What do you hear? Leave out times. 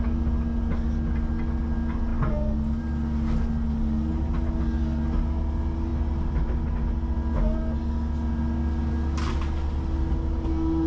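Caterpillar excavator's diesel engine running steadily, heard from inside the cab, its tone rising and dipping as the hydraulics take load while the boom and thumb work. A few sharp cracks and knocks come through as brush is grabbed.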